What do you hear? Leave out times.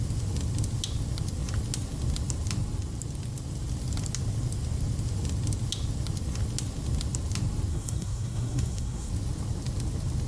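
Wood fire burning in a fireplace: a steady low rumble with frequent sharp crackles and spits.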